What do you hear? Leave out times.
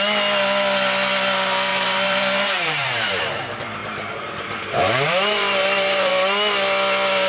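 Gas chainsaw revving to full throttle in bursts and falling back toward idle between them.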